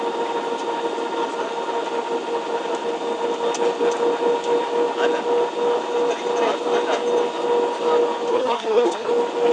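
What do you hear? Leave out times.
Cabin noise of an Airbus A320-family jet airliner on final approach, flaps down: the steady drone of the jet engines and rushing air.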